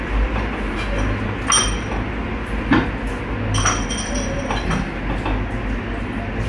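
Hands working marinade into whole fish on a ceramic plate, with a few light clinks of crockery, the sharpest about one and a half seconds in, over a low steady hum.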